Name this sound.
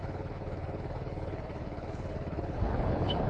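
motorcycle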